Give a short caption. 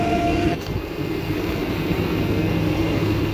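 Deutsche Bahn ICE electric high-speed train rolling slowly through a station, with a steady electrical whine over the rumble of the train.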